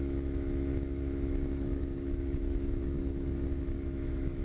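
Kawasaki Ninja 250's parallel-twin engine running at a steady speed while the motorcycle cruises down the road, its note holding level without revving up or down.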